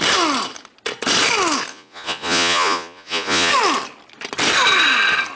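Impact wrench spinning lug nuts off a car's steel wheel, in about five short bursts, one per nut, each ending in a falling whine as the tool winds down.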